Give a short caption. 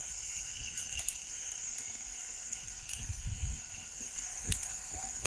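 Insects shrilling steadily in one continuous high-pitched drone.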